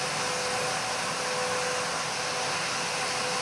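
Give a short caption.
The two rear-mounted Rolls-Royce BR710 turbofans of a Bombardier Global Express business jet running at taxi power: a steady whine over a rushing hiss.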